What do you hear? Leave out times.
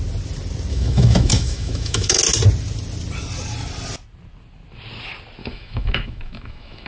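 Nissan NV200 van's engine idling with a low rumble.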